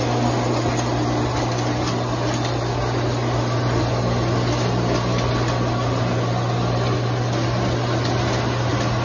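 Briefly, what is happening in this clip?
1934 Lionel electric toy work train running on its three-rail track: a steady rumble of wheels and motor.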